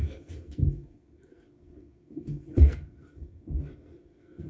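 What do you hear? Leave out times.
Burpees on a rubber floor mat: a series of dull thuds as hands and feet land on it, with heavy breathing between them.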